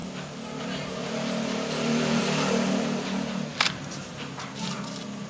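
A motor vehicle's engine passes by, swelling to its loudest about two and a half seconds in and then easing off. A single sharp plastic click comes about three and a half seconds in, as the bucket handle snaps into place on the pot.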